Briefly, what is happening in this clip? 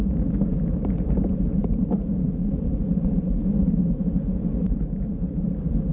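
Steady low rush of wind buffeting the microphone of a camera on a bicycle racing at speed, with a faint hum and a few light ticks.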